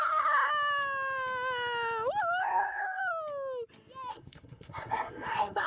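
A long drawn-out high-pitched vocal cry lasting about four seconds, slowly falling in pitch with a brief jump up in the middle, followed by a short quieter pause and then talking.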